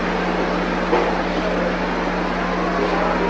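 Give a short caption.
Steady hiss with a constant low hum, the noise floor of an old film soundtrack.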